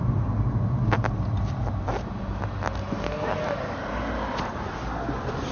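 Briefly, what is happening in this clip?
Car running, heard from inside the cabin: a steady low engine-and-road rumble that slowly eases off, with scattered light clicks and rattles over it.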